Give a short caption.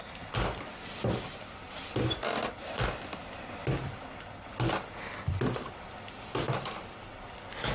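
Footsteps of two people going down wooden stairs.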